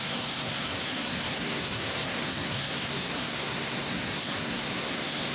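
Chitrakoot Falls pouring over its rock cliff: a steady, loud rush of falling water with no break.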